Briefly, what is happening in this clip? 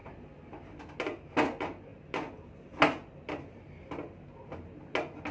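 Hands patting and pressing a cotton cloth over boiled potato strips on a steel plate to blot out the water, making a dozen or so soft, irregular taps and knocks.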